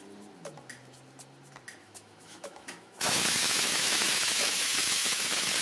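McCulloch handheld steam cleaner hissing as it sprays a jet of steam. The hiss starts loud about three seconds in, after a quieter stretch, and breaks off for a moment near the end.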